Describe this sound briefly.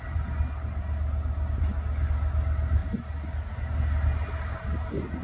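Class 66 diesel-electric locomotive's two-stroke V12 engine running with a deep, steady rumble as it draws a ballast train slowly along.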